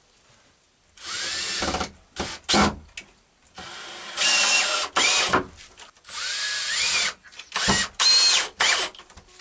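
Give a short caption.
Cordless drill-driver driving screws into wood in repeated bursts, the motor's pitch rising as it spins up each time.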